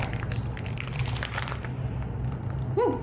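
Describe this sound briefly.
Plastic soda-cracker wrapper crinkling and crackling as it is torn and pulled open by hand.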